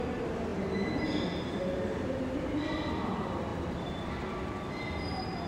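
A train moving through the station: a steady rumble with several thin, high tones that waver and come and go.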